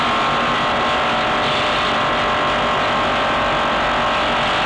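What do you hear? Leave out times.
Pellet production machinery running loudly and steadily.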